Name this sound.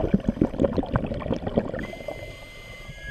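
scuba bubbles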